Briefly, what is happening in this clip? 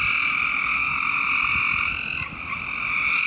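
A chorus of frogs calling in breeding season.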